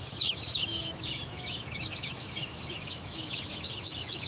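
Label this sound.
bird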